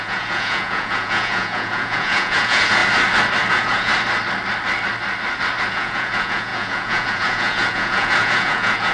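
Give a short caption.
Southern Pacific AC-11 cab-forward steam locomotive, an oil-fired 4-8-8-2 articulated, working under steam.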